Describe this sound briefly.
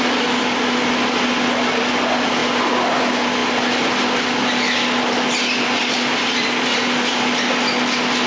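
Detachable chairlift machinery running steadily.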